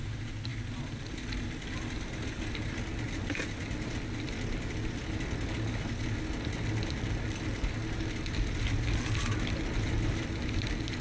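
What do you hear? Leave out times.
Bicycle ridden along a rough dirt track, heard through a bike-mounted camera.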